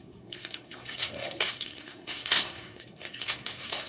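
Plastic packaging crinkling and crackling as it is cut open with scissors and handled: the sealed wrap around a lip stain. It begins about half a second in, as a run of irregular crackles with a few sharper snaps.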